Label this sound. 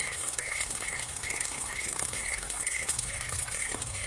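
mole cricket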